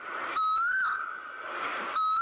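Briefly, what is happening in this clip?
A flock of budgerigars chattering.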